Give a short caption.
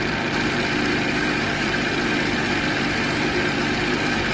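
Film projector running: a steady motor hum and whir with fixed tones.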